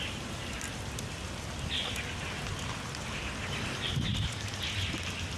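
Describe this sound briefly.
Charcoal and dry leaves smouldering in a brick fire pit, with scattered faint crackles over a steady outdoor hiss and a few short chirps.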